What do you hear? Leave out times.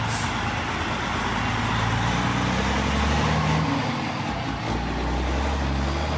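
Detroit Diesel Series 60 12.7-litre inline-six diesel in a Freightliner tractor, pulling away and accelerating, its engine note rising and dropping a few times as it shifts.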